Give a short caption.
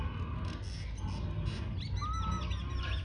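Scattered short, high animal chirps and squeaks.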